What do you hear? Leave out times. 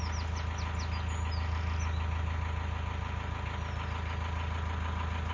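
A narrowboat's diesel engine runs steadily at cruising speed with a constant low drone.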